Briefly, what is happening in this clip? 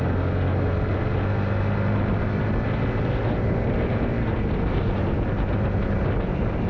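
Yamaha MT-15's single-cylinder engine running at speed, its pitch rising and falling with the throttle, over a steady rush of road and wind noise.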